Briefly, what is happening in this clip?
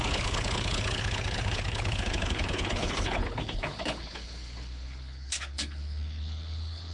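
U445 DT tractor's four-cylinder diesel running fast and driving a PTO cone log splitter with a fast rattle, which the men suspect comes from play in the drive.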